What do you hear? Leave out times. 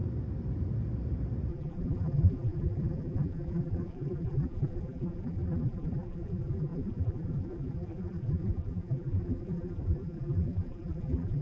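Airliner cabin noise in flight, heard at a window seat over the wing: a steady low rumble of engines and airflow, with a faint steady hum above it.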